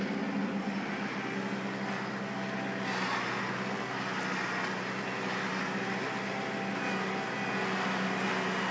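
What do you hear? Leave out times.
Kubota L4400 tractor's four-cylinder diesel engine running at a steady pitch under heavy load while dragging a large tree, the weight enough to lift the front wheels off the ground.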